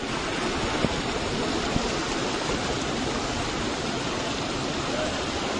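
Fast mountain stream rushing over rocks in a small cascade, a steady even rush of white water.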